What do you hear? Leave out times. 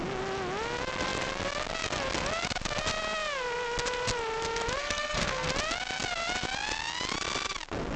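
Brushless motors (Racerstar BR2205 2300KV) spinning 5-inch three-blade propellers on an FPV racing quadcopter, a pitched whine that rises and falls continuously with throttle.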